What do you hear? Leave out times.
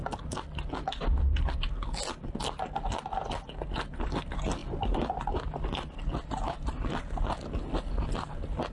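Raw red chili peppers, dipped in a thick paste, being bitten and chewed close to a clip-on microphone: a dense, continuous run of crisp crunches and wet chewing clicks.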